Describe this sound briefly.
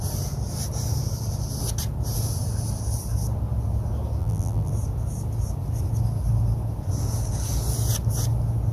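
Long-handled paintbrush stroking and dabbing oil paint onto a painting panel, short scratchy strokes at an irregular pace, over a steady low rumble.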